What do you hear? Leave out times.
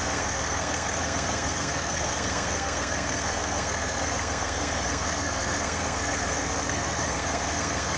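Mercedes-Benz OM642 3.0-litre V6 common-rail turbo diesel idling steadily.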